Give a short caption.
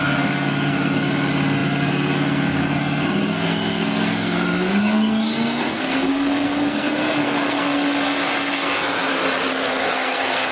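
Turbocharged Duramax diesel drag pickup held on the starting line at raised revs, the engine note stepping up a couple of times as it builds boost.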